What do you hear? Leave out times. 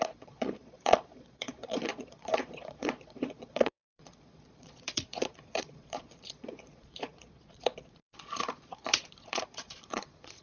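Close-up biting and chewing of dry clay chunks: brittle, crumbly crunches in dense irregular runs. The sound drops to silence abruptly several times where the recording is cut.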